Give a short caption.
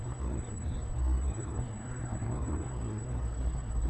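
HJ450 quadcopter's motors and three-blade propellers humming, several tones wavering in pitch as the throttle changes, over a steady low rumble.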